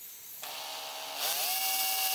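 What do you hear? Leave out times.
A few light knocks as the metal chassis box is set down on a wood block.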